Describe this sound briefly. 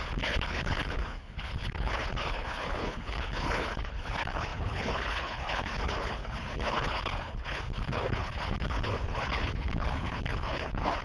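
Lava fountain at a Kilauea spatter cone erupting with a continuous loud roar and many crackling blasts, with wind buffeting the microphone.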